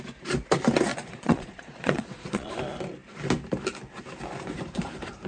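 A cardboard train-set box being handled and opened: a series of sharp knocks and taps with scraping and rustling of card, the sharpest knock right at the start.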